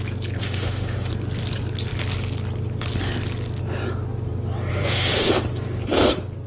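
Close-mic eating sounds: glass noodles and rice in a spicy sauce being stirred with a wooden spoon, a wet squelching scrape, then three loud slurps of noodles in the second half.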